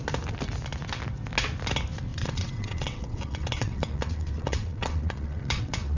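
A large fire burning in a room full of debris: a steady low rumble with frequent sharp crackles and pops.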